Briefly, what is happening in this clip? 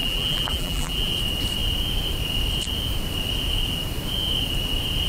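Crickets chirping: a continuous high-pitched trill that swells and fades slightly.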